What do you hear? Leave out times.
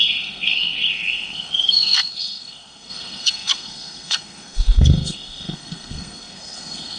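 Small songbirds chirping and calling.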